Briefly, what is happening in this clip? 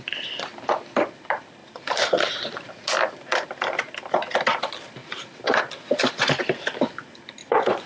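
Packaging crackling and crinkling in short, irregular bursts of clicks as it is pried and pulled to free a computer mouse.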